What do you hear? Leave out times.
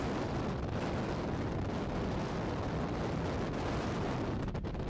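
Strong wind blowing across the camera microphone.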